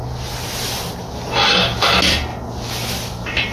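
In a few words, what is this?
engine stand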